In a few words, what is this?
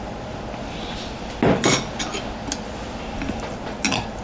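dishes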